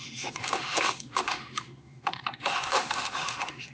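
Fingers digging into a block of ordnance gelatin to work a fired bullet out. Irregular faint clicks and ticks.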